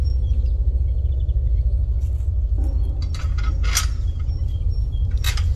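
A metal-framed chain-link gate being handled: a few sharp metallic clicks and clinks, the loudest about four and five and a half seconds in, over a steady low rumble. Faint bird chirps can be heard.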